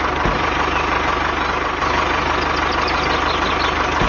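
Tractor engine running steadily with a rapid low chugging pulse.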